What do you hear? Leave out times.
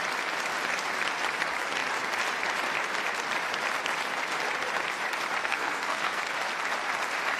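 Large audience applauding in a long standing ovation: dense, steady clapping that holds at one level without letting up.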